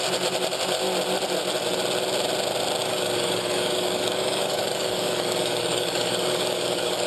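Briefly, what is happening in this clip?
Electric motors and propellers of a Quadrixette 30 FPV quadcopter in flight, heard from its onboard camera: a steady loud hum made of several tones whose pitch drifts slowly up and down.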